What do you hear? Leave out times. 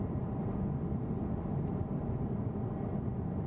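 Boeing 777 cabin noise in cruise: a steady, even rush of airflow and engine noise, heaviest in the low end, with a faint steady whine above it.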